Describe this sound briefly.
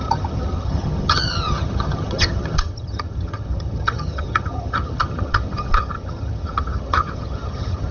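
A dove.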